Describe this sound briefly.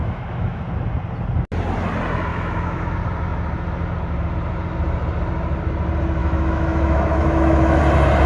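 Heavy two-trailer trucks passing close on a highway.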